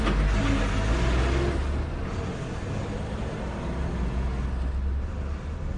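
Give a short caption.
Pickup truck engine revving and driving, with tyre and road noise.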